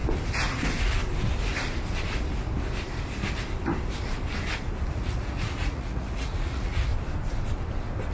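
Walking footsteps, a short scratchy step about once a second, over a steady low rumble.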